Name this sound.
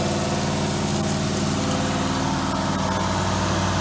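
car engine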